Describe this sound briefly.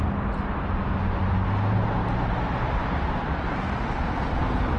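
Road traffic on a city avenue.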